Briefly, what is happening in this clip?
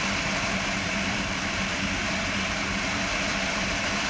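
Honda motorcycle engine running at a steady highway cruise, a constant drone without revving or gear changes, under heavy wind rush over a chest-mounted camera's microphone.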